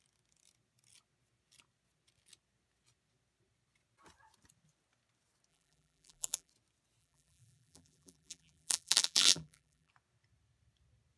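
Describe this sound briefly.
Plastic packaging being crinkled and torn off desk items by hand.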